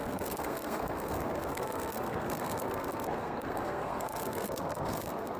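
Steady rush of storm wind, with scattered sharp ticks of snow striking the tent fly.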